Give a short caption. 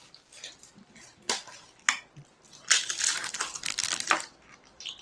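Snack-eating noises.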